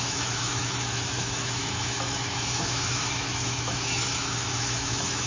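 Chicken pieces sizzling in hot oil and masala in a saucepan, stirred with a wooden spoon, over a steady low hum.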